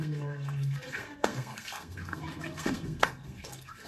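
Water splashing, with a voice speaking for about the first second and two sharp knocks later on.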